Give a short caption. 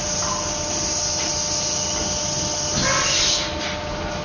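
Automatic hydraulic stretching press line running.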